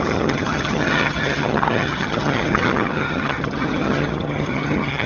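Wind rushing over the microphone, with icy lake water and broken ice floes sloshing around a car that has gone through the ice as a man wades beside it. A few short knocks come through.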